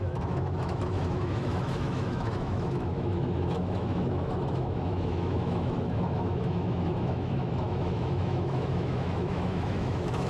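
Kiddie roller coaster train rolling along its track, heard from the front seat: a steady, loud rumble of the wheels with a few light clicks.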